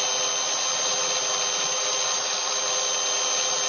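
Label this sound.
power drill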